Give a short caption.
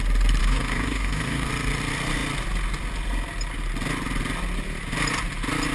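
Yamaha WR450F's single-cylinder four-stroke engine running under way on a dirt trail, its revs rising and falling with the throttle. A few sharp knocks are heard now and then.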